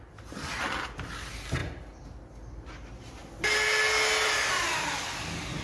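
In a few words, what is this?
tape measure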